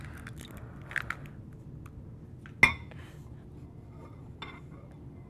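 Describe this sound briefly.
Eggshell and glass bowls: small taps and clicks as a raw egg is pulled open over a small glass bowl and the bowl is handled.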